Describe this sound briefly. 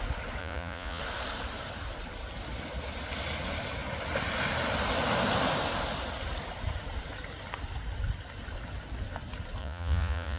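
Sea surf washing against a rocky shore.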